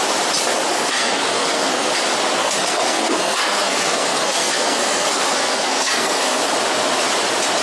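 Mannara stainless steel shrink-wrap bundling machine running: a steady loud rushing noise with irregular sharp clicks and clacks as the film sealing bar and conveyor cycle.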